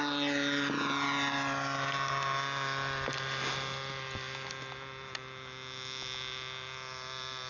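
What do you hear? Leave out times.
Radio-controlled model airplane's motor buzzing as the plane passes close after takeoff.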